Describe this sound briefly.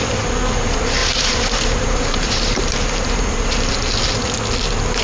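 Honey bees buzzing steadily around freshly installed hives, with a few sharp knocks from wooden hive equipment being handled.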